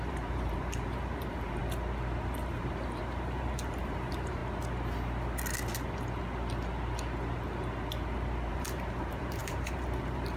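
A toddler biting and chewing a SkyFlakes cracker: small, crisp crunches and clicks scattered throughout, with a short cluster about halfway through. A steady low hum runs underneath.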